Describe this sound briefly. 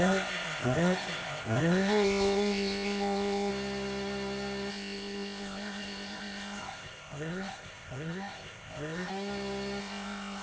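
Falcon 73cc two-stroke chainsaw engine running on test after repair.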